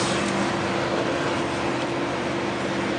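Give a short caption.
Nissan Frontier pickup's engine running at a steady pitch as it climbs a steep dirt hill, with a hissing rush over it.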